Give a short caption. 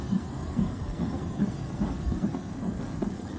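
Steam train, locomotive 73050 hauling coaches, moving slowly past.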